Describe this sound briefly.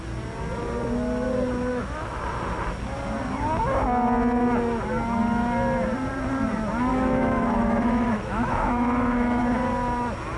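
Cattle lowing.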